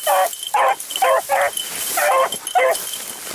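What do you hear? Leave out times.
Beagles barking in full cry as they run a rabbit's track: a quick, almost unbroken string of barks with only brief pauses.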